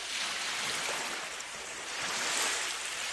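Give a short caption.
Sea waves washing onto a shore.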